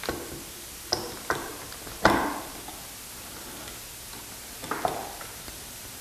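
Scattered light clicks and knocks of a steel locking face clamp being fitted over the corner joint of a pine 2x2 frame, with one louder knock about two seconds in.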